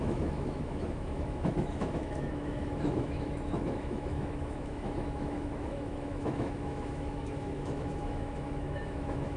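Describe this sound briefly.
Interior running sound of a Tobu 10030 series field-chopper electric train, recorded aboard a motor car: a steady hum at constant speed with wheels clicking over rail joints.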